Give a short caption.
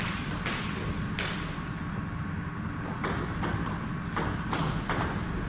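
Table tennis rallies: the ball clicks in quick runs off rackets and table, with pauses between points.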